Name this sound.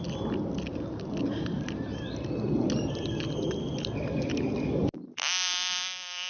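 frog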